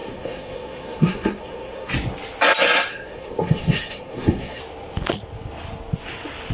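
Cutlery clinking and scraping against a plate in short, scattered touches, with a longer scrape about three seconds in and a sharp click a little after five seconds.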